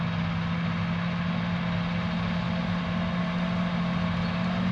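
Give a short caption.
John Deere 8245R tractor's diesel engine running steadily under load while pulling a Case IH chisel plow, growing louder as the tractor approaches.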